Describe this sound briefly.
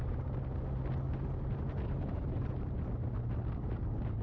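Motorcycle engine running at a steady cruise, its pitch shifting slightly a few times, under heavy wind noise on the onboard microphone.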